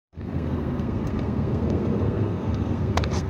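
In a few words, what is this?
car interior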